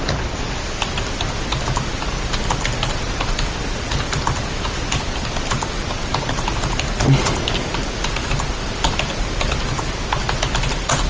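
Light, irregular clicking of a computer keyboard being typed on, with one sharper click near the end.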